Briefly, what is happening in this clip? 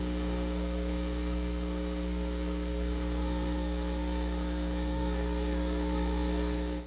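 Loud, steady electrical mains hum on the audio feed as a videotape is brought up for playback.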